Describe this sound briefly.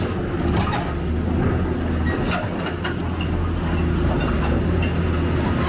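Hyundai Robex 290LC-9 crawler excavator's diesel engine running steadily with a deep hum, with scattered sharp knocks and clanks of metal and rubble.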